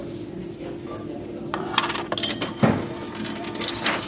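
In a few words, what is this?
coins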